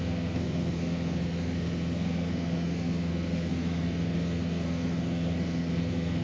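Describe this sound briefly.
Cessna 150's Continental O-200 four-cylinder engine and propeller droning steadily in flight, heard from inside the cabin, with a constant low hum and a rushing hiss of air.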